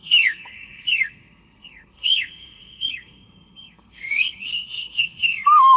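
A person whistling in short, high notes that slide downward, then a longer held note about four and a half seconds in that breaks into quick falling notes, ending in louder, lower warbling notes.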